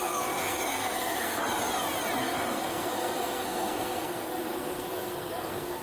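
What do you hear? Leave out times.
Aluminium-profile CNC machining centre running with a steady whine.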